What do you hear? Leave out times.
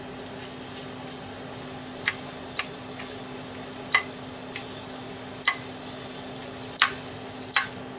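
Chopped cabbage simmering in a small aluminium saucepan on a gas burner, with scattered pops over a steady low hum.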